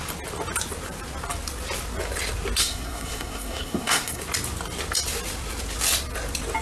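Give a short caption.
Chopsticks clinking and scraping against a metal bowl as noodles are stirred and lifted from broth.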